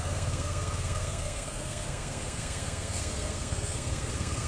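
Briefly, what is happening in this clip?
Yamaha Aerox 155's single-cylinder, liquid-cooled engine idling steadily and smoothly while its radiator is being filled with coolant.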